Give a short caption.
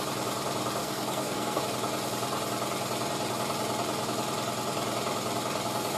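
Steady hum of a motor-driven shop machine running at an even, unchanging level.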